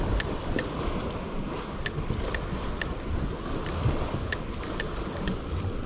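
Steady wind noise on the microphone over the sound of the sea washing against rocks, with a dozen or so sharp clicks at irregular spacing.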